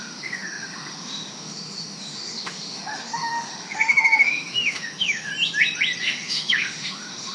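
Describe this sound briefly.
Many birds chirping and singing in a dense chorus of short calls, over a steady high hiss.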